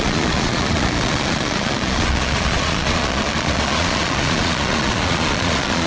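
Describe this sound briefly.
Steady roar of rushing water, with wind buffeting the microphone in uneven low rumbles.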